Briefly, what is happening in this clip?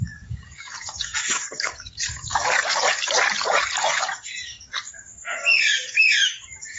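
A hand swishing and splashing liquid in a bucket in uneven bursts.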